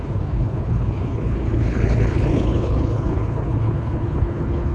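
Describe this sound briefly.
Road traffic.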